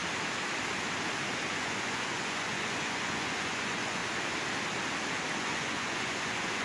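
Steady rush of muddy runoff water flowing down across a hillside road, an even hiss that does not let up.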